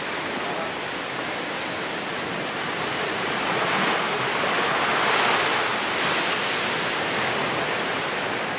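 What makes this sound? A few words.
ocean waves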